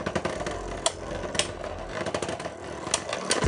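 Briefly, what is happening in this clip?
Venom Diabolos and Zwei Longinus Beyblade Burst tops whirring as they spin across the plastic stadium floor and clashing again and again in quick sharp clicks.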